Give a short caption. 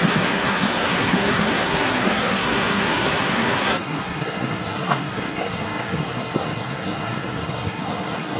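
Steady rushing noise of water.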